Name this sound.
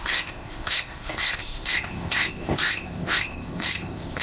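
ratchet wrench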